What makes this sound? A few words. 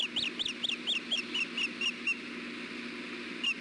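osprey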